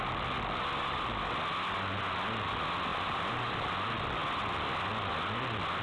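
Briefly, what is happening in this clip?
Dirt bike engine rising and falling in pitch as the rider works the throttle round a dirt track, under a loud, constant rush of wind and track noise on a bike-mounted camera.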